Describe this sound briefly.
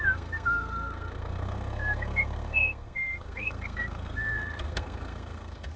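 Toy tractor's engine drone, steady and low.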